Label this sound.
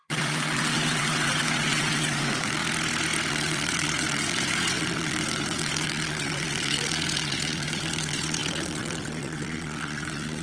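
model plane engine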